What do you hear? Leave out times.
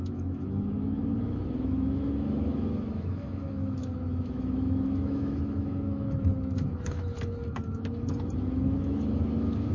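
Car engine and road noise heard from inside the cabin while driving slowly, the engine note rising and falling gently. A few light clicks sound over it.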